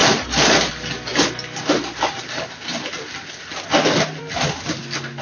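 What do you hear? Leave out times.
Pine-needle substrate being stuffed by hand into a clear plastic bag.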